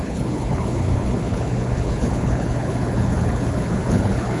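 Four-wheel-drive vehicle driving on beach sand: a steady low engine and tyre rumble with a constant low hum.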